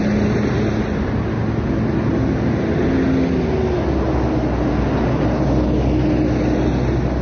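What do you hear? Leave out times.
Tour buses driving past one after another, their engines running loud with a steady low drone.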